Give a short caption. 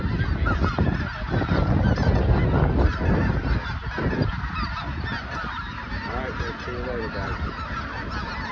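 A huge flock of snow geese calling all at once: a constant dense din of overlapping honks and yelps.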